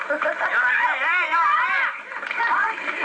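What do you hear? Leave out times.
Voices calling out in Spanish throughout, the words not made out, played through a television's speaker.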